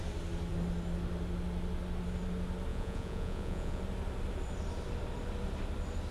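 Docklands Light Railway train running: a steady low rumble with a low hum through it.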